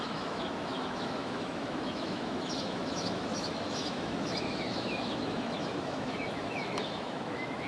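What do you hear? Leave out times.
Steady rush of shallow river water running over stones and riffles, with small birds chirping again and again over it and a few short whistled calls.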